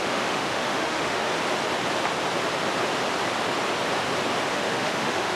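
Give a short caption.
River water rushing, a steady even noise with no breaks.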